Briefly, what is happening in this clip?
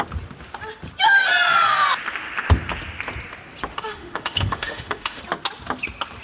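Table tennis ball clicking sharply off the paddles and table in quick succession during a rally.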